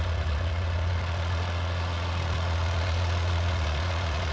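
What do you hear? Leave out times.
Massey Ferguson 246 4WD tractor's diesel engine running steadily under load while driving a rotary tiller through the soil, growing a little louder as the tractor draws near.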